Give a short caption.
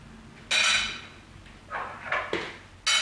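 Metal silverware clinking against a china plate as pieces are picked up and set down.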